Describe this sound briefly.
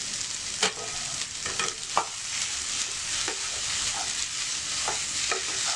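Minced chicken and cauliflower sizzling steadily in a pan as a wooden spatula stirs them, with scattered scrapes and knocks of the spatula against the pan.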